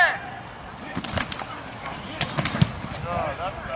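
A short loud shout opens, then sharp clacks and knocks of football pads and helmets meeting as players run a drill, in two bunches in the middle, with more shouting near the end.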